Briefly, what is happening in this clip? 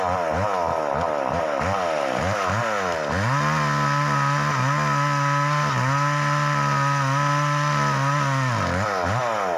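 Chainsaw cutting into a standing tree trunk.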